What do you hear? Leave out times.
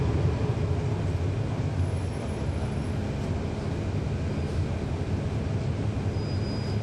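Cummins ISL9 inline-six diesel engine of a NABI 40-foot transit bus, heard while the bus is moving, with next to no transmission whine.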